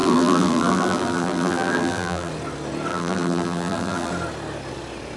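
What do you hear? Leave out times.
ATV (quad bike) engine.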